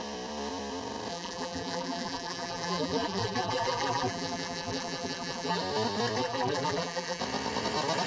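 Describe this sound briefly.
Olegtron 4060 noise box, a CMOS 4060 oscillator-divider, droning a buzzy chord of several steady tones.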